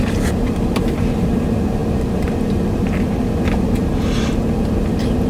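Steady low hum of a truck idling, heard inside the cab, with faint clicks and chewing as sushi is eaten with chopsticks. Near the end there is a short, sharper sound.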